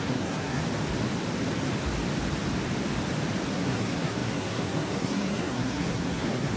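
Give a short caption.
Water pouring through the open gates of a concrete dam and churning into whitewater below: a loud, steady rush with no breaks.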